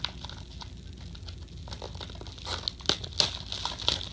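DVD packaging crinkling and tearing as it is picked open by hand, in scattered sharp crackles, the loudest few about three seconds in, over a steady low hum.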